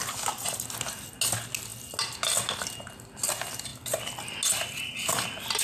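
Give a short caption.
Chopsticks stirring chicken pieces and seasonings in a metal pot, clinking and knocking against the pot's sides at irregular intervals.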